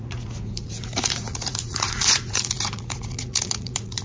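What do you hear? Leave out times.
A foil 2023 Panini Prizm football card pack being torn open and crinkled by hand.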